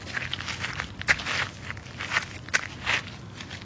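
Footsteps of people walking, a crisp step roughly twice a second.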